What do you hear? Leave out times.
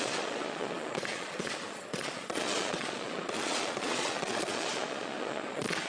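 A 24-shot consumer firework cake (Magnus Fireworks WD-44) firing its shots in quick succession: repeated sharp bangs over a continuous rushing noise from the burning effects.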